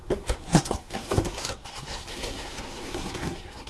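Cardboard packaging and plastic-wrapped parts being handled and pulled out of a box: several knocks, scrapes and rustles in the first second and a half, with a low voice murmuring after that.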